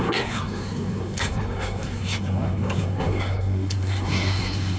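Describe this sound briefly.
Scattered metallic clinks and knocks from hands handling metal pipe and fittings around a water heater, over a steady low hum.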